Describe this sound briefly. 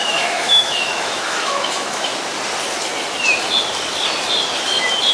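Black-collared starlings calling.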